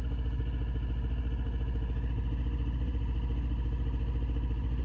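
2021 Ski-Doo Skandic WT snowmobile engine idling steadily at about 1650 rpm.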